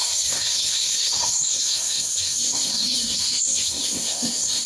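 Many small birds chirping and tweeting in short, scattered calls over a steady high insect buzz.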